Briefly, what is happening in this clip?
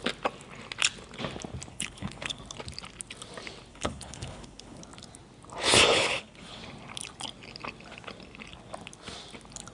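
Close-miked eating sounds: chewing with many small wet clicks, and the squelch of rice and sauce being worked by the fingers.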